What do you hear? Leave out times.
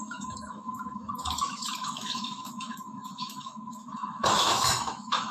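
Water running and splashing at a kitchen sink as food is washed and handled.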